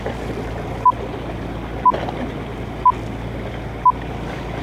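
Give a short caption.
Countdown timer beeps.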